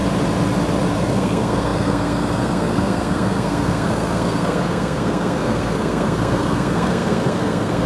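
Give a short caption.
JCB backhoe loader's diesel engine running steadily under work, a constant hum.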